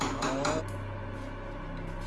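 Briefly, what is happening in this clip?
Hammer blows chipping at the tiled concrete seal of a tomb to break it open.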